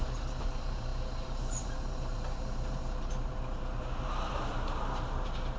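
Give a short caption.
Mercedes-Benz Citaro city bus engine idling steadily at a stop, with a constant whine above the engine hum.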